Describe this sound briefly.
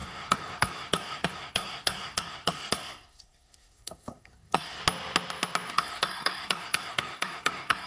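An abrasive strip is pulled back and forth, shoe-shine style, across a steel pocket-knife part clamped in a vise.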